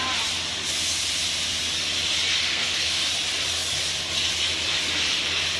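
A loud, steady hiss with a low hum underneath, starting abruptly and holding unchanged.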